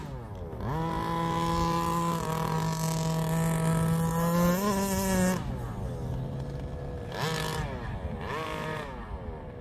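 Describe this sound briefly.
Small two-stroke engines of RC baja buggies racing, revving up and falling back again and again with steady held stretches between.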